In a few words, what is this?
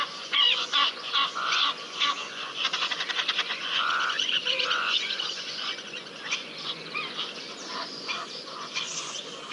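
goose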